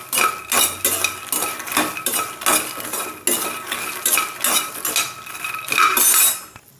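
A metal spoon stirring makhana (fox nuts) in a metal kadai: a run of irregular scrapes and clinks against the pan as the nuts are fried in a little oil until crisp. The stirring stops shortly before the end.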